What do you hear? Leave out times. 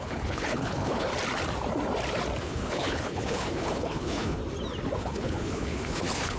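Shallow river water splashing and lapping close by as an angler wades, with wind buffeting the microphone and a few small clicks and knocks.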